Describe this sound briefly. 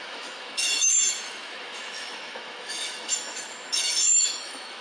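Virgin Trains Class 390 Pendolino electric train moving slowly through the station over a steady rumble, its wheels squealing in a series of short, high-pitched squeals.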